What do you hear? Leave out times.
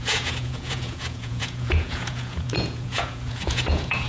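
Scattered clicks and knocks of a rusty FD RX-7 rear brake caliper and its piston being gripped by hand through a paper towel and twisted to work a stuck centre piece loose.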